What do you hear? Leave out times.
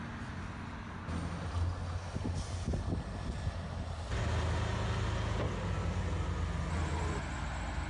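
Diesel engines of earthmoving machinery running with a steady low drone, mainly a LiuGong crawler excavator working a sandy slope.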